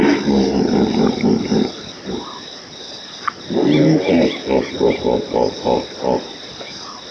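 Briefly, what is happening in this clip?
Hippopotamus calling.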